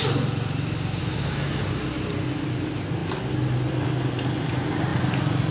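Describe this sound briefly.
A small engine running steadily, broken by five short, loud bursts of hiss.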